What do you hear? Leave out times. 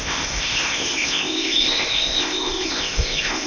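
Rural outdoor ambience.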